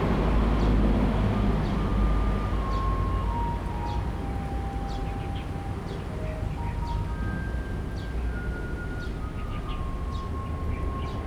大武漁港, Dawu Township - In the fishing port
In the fishing port, Traffic Sound, Birdsong, The weather is very hot
Zoom H2n MS +XY